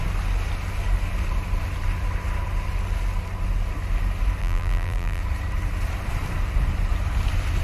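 Wind buffeting the microphone, a heavy, fluttering low rumble, over the wash of choppy sea water, with a faint steady high whine underneath.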